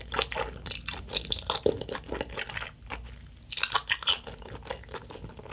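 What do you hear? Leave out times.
Close-miked eating of tteokbokki: wet chewing and slurping of rice cakes and glass noodles in sauce, made of quick, irregular mouth clicks and smacks.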